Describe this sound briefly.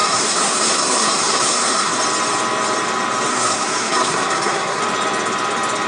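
Metal lathe running and cutting an aftermarket STIHL MS 660 chainsaw cylinder: a steady machine hum with a constant whine.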